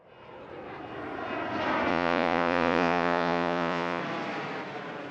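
Airplane passing overhead, its engine noise swelling to loudest about two and a half seconds in, then fading away.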